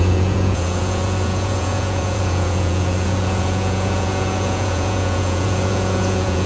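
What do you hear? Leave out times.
Diesel engine of a Caterpillar D6R XL crawler bulldozer running steadily at work, a loud low hum.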